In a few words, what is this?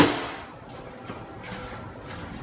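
refrigerator door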